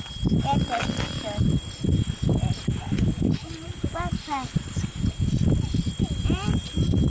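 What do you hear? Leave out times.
A man's voice speaking in short, broken phrases.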